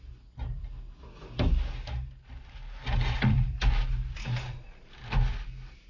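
Boots stepping across corrugated Galvalume metal roof panels, giving a run of irregular thumps as the panels give underfoot. A long sheet of metal ridge cap is carried along at the same time.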